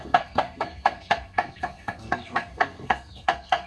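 A chicken clucking in a rapid, even series, about four clucks a second.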